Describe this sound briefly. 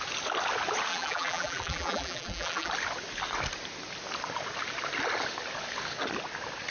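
Footsteps wading through shallow river water and over wet gravel: irregular splashing, sloshing and crunching steps over a steady rush of water.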